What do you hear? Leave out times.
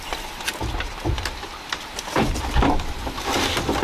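Thin bamboo strips clicking and rustling as they are threaded through and pulled tight around the rim of a hand-woven bamboo tray, in irregular scratchy clicks.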